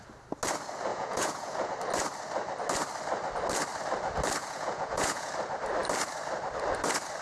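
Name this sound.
pistol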